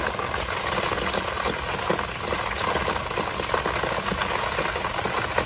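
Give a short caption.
Steady rain falling on wet rooftops: a dense, even hiss of drops with scattered sharper drop ticks.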